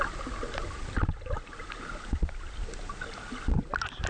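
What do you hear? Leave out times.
Muffled underwater sound as picked up by a submerged camera: water swishing and gurgling around it, with scattered knocks and bumps against the camera.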